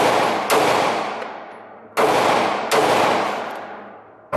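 Pistol fired four times in two quick pairs, about a second and a half apart, each shot trailing a long echo off the walls of an indoor range.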